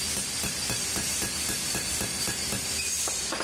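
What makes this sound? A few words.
hammer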